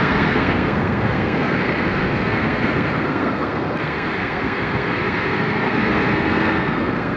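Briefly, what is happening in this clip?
Motorcycle engine running under way, heard from a camera mounted on the bike, with wind and road noise; the engine note slowly rises and falls with the throttle.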